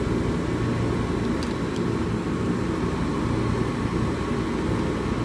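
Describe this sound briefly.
Steady low mechanical hum and hiss of a running appliance.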